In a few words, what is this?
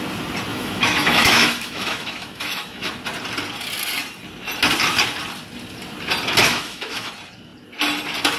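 backhoe loader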